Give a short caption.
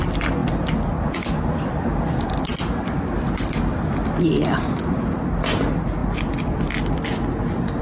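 Plastic screw cap of a smoothie squeeze pouch being twisted open by hand: scattered sharp clicks and crinkles of the cap and foil pouch.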